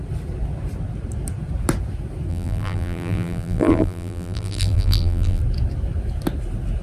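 LEGO plastic bricks handled with cotton-gloved hands: a single click about two seconds in, then a brief clatter as loose pieces are picked from a pile on the table about four seconds in, followed by a few sharp clicks as bricks are pressed together.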